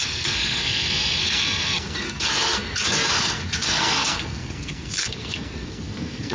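Portable tent heater being relit: a few sharp clicks, loud noisy bursts around the middle, and a steady hiss of the heater running.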